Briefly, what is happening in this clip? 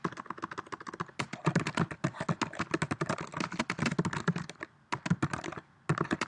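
Fast typing on a computer keyboard.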